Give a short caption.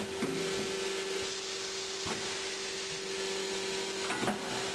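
Marden Edwards stretch banding machine dry cycling: a steady hiss with irregular clicks and knocks from its mechanism.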